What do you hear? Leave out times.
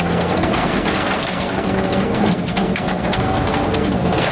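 Untuned rally car engine at hard throttle, heard from inside the cabin: the revs climb and drop over and over with gear changes and lifts. Gravel clatters against the underbody.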